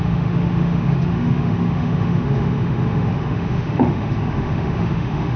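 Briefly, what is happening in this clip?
Steady low background hum.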